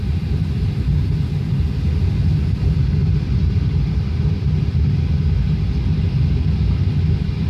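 Steady low rumble inside the cabin of a Boeing 737-800 waiting on the ground for departure clearance, with no distinct events.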